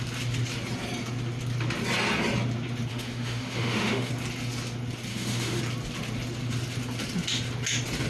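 A metal cake pan being slid onto a wire oven rack, with soft scraping and handling sounds over a steady low hum. A few sharp clicks come near the end.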